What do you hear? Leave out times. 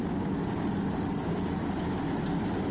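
A tractor engine running steadily and loudly, without pauses or changes in speed.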